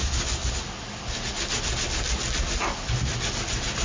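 Flat hands rolling a wet, soapy wool cord back and forth on a terry-cloth towel: faint rubbing strokes repeating several times a second, the wool fibres being felted together into a cord.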